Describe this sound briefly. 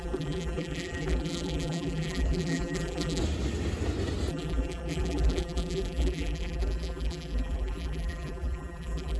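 Boxcars of a CSX local freight train rolling past at close range: a steady rumble of steel wheels on rail with clacking over the rail joints.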